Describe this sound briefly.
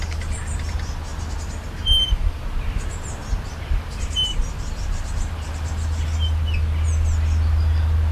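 Small birds chirping in short high calls at intervals over a steady low rumble.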